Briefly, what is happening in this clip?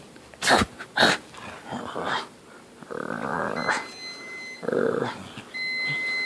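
Cockapoo playing tug-of-war with a plush toy.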